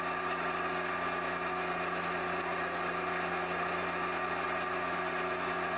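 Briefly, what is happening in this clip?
A pug mill's electric motor and gearbox running steadily as it extrudes clay logs, a constant mechanical drone made of several steady hum tones.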